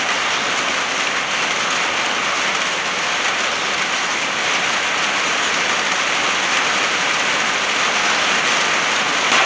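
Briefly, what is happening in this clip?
Steady rain pattering on a tin roof, with drips falling from the eave.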